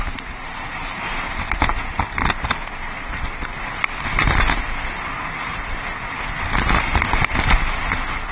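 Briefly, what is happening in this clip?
Mountain bike rattling and clattering over a rocky dirt trail, with irregular knocks and jolts from the bumps and tyres crunching on gravel.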